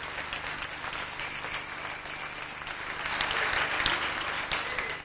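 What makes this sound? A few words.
audience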